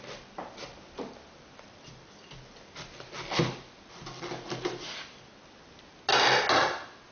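Kitchen knife sawing through a hami melon's rind and flesh on a plastic cutting board: a run of short cutting strokes, then a louder noisy burst in two parts about six seconds in as the melon comes apart into halves.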